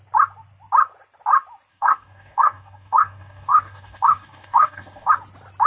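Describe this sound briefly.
White-breasted waterhen call.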